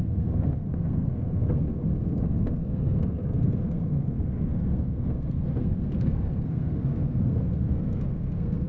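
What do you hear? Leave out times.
Steady low rumble of a vehicle driving along a road, tyre and wind noise heard from inside it by the side window.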